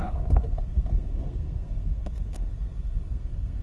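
Low, steady rumble of wind buffeting the microphone, with a few short clicks and knocks from the boat and tackle as a small bass is brought aboard.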